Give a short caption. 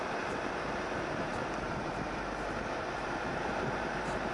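Steady running noise of a slow-moving car, engine and tyres on a dirt track, picked up at the car's window.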